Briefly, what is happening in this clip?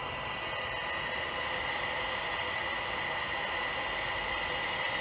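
Hyundai NEXO fuel cell's air intake drawing air through a ribbed hose from a balloon: a steady airy hiss with a high whine.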